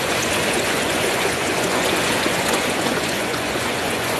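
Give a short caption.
River water flowing and rushing steadily, with a few brief cuts to silence.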